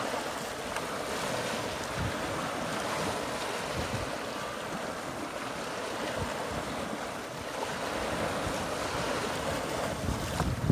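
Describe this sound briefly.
Small surf waves washing onto a rocky shore and foaming around the rocks in a steady rush.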